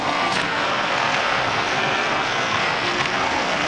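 Steady rushing outdoor noise with no clear pitch, level throughout.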